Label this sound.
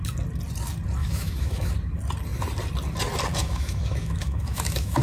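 chewing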